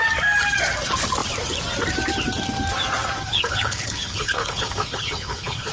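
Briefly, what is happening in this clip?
A large free-range flock of chickens clucking and calling as they wait to be fed.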